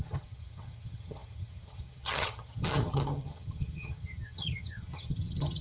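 Crunching steps and handling noise on gravel, over a low rumble of wind on the microphone, with a couple of louder knocks about two to two and a half seconds in. A small bird chirps a few times, then gives a short high trill near the end.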